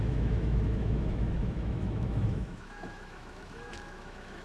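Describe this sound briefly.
Car engine and road noise heard from inside the moving car, a steady low drone.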